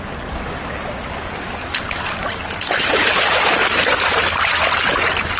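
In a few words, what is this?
water splashing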